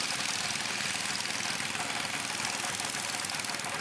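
Two-wheel walk-behind tractor's single-cylinder diesel engine running hard in a steady, fast chugging as the tractor is driven along on steel cage wheels.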